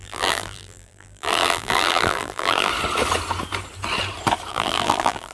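Irregular crunching and scuffing bursts about a second apart, with a few sharp clicks: footsteps in sand and dry litter, mixed with a brushless RC car's tyres churning through sand.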